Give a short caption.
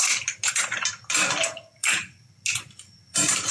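Mussel shells clattering against each other and against a stainless steel pan as a metal ladle stirs and turns them, a dense run of sharp clicks and knocks.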